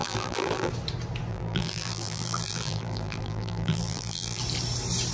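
Automatic sensor faucet running water into a sink basin, the stream starting about one and a half seconds in. A brief loud sound comes just under half a second in, over a low steady hum.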